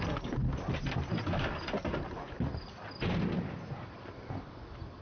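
A door clattering open, then irregular knocks and scuffs of a dog's paws and claws as it walks out, with a louder knock about three seconds in.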